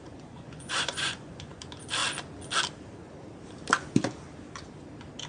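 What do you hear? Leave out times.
Hand screwdriver working the small screws out of a Denon MC6000 DJ controller's metal side panel: irregular light clicks and ticks of the driver tip on the screw heads.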